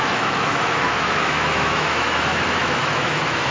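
City bus driving past on a wet road, its engine running low and steady over the hiss of tyres and rain.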